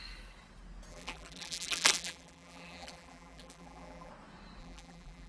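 Clicks and light metallic clatter from the parts of a KJ Works KP-19 airsoft pistol being handled during disassembly. The clatter is loudest in a quick cluster about two seconds in, with a few scattered clicks after.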